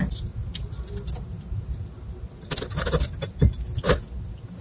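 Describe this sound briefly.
Kitchen knife cutting dried red chillies on a wooden cutting board.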